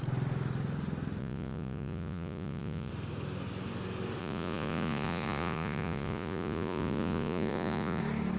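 A motor vehicle's engine running close by on the road, its noise swelling and then fading as it passes through the middle.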